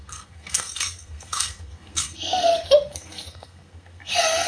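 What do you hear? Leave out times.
A young girl babbling and vocalising in short broken bits, with scattered light clicks and clinks from the plastic jug she is handling.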